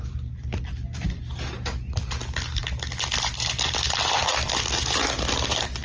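A plastic-foil Panini Prizm trading-card pack being torn open and crinkled in the hands. It starts with a few light clicks of cards being handled, then grows louder with rustling and crackling from about halfway in.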